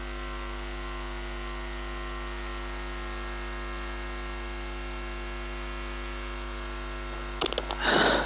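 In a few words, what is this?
hum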